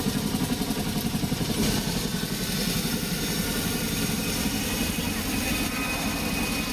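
CH-47 Chinook tandem-rotor helicopter running on the ground: a loud, steady rotor and turbine noise with a fast low chopping pulse. A thin, steady high whine joins about five and a half seconds in.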